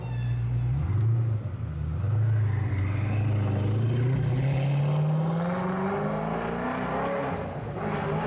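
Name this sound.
car engine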